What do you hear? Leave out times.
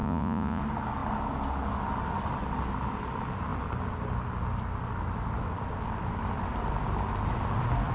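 Steady street traffic noise.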